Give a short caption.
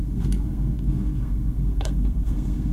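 Small screwdriver working screws out of a laptop's bottom panel: a few faint, scattered clicks and scrapes of metal on metal over a steady low hum.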